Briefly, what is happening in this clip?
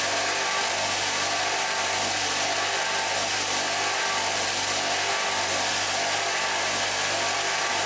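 Bench grinder motor running steadily with a cloth buffing wheel spinning, while a small metal carburetor part is pressed against the wheel for polishing, giving a constant whir and hiss.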